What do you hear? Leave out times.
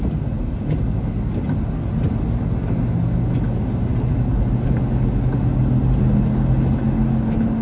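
Inside a Toyota Camry SE driving on wet streets: a steady low engine and road rumble.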